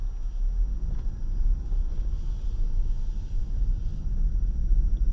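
A car's engine and tyre rumble heard from inside the cabin, growing steadily louder as the car pulls off the roadside and picks up speed on the highway. A sharp click comes right at the start and a thump near the end.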